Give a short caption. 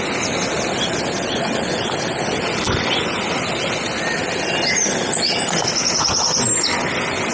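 Small birds chirping.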